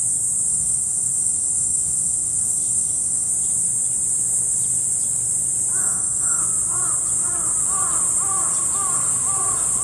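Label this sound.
cicada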